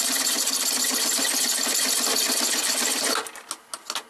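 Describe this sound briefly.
Hacksaw cutting through the steel barrel of a Norinco Type 56 SKS in steady rasping strokes.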